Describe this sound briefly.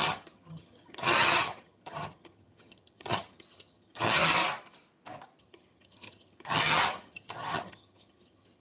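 Small electric food chopper pulsed in a series of short bursts, chopping vegetables.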